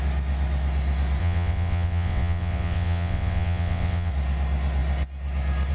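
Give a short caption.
Metra diesel locomotive idling close by at a station platform.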